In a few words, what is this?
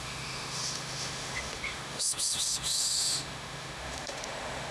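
cat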